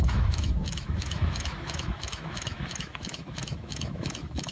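Blasting charge detonating to clear a rock obstacle: a sudden low boom followed by a rumble that fades over the next few seconds. A regular ticking of about three beats a second runs under it.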